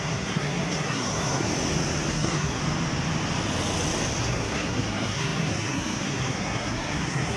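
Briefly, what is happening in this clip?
Steady road traffic noise.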